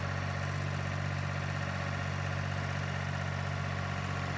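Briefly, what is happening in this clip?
New Holland tractor's diesel engine running steadily as it hauls a loaded manure trailer, heard from the driver's seat.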